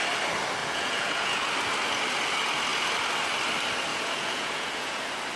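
Steady hiss of rain falling during a thunderstorm.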